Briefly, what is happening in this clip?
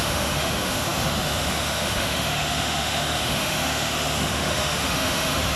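Kubota Neostar B2441 24 HP diesel tractor running steadily while its air-blast sprayer's fan blows spray mist: a steady engine drone under a broad rush of air.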